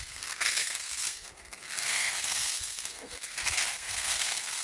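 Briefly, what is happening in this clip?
A pile of long, needle-shaped ice crystals tinkling and crunching, like shards of glass, as a hand scoops and stirs through them. A dense run of tiny clinks that breaks off briefly a few times.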